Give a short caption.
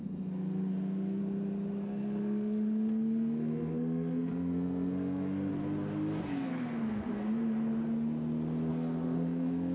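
Turbocharged MK4 Toyota Supra's inline-six pulling up through the gears, heard from inside the car.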